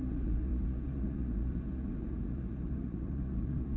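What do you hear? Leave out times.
Car cruising at steady road speed, heard from inside the cabin: a continuous low rumble of tyres and engine.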